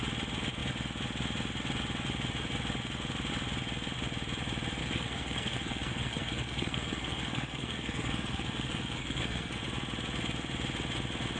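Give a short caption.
Woodland Mills HM126 portable bandsaw mill cutting through a pine log, its small gas engine running steadily under load with the blade sawing through the wood.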